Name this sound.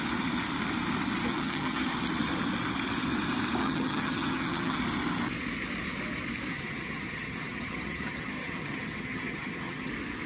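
fountain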